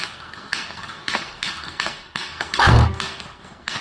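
Custom SR25 airsoft rifle firing one semi-auto shot: a loud thump about three seconds in, over a run of sharp clicks at about three a second.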